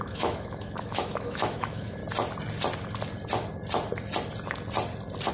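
Cleaver chopping green herbs on a round wooden chopping block: steady knocks of the blade on the wood, about two and a half a second.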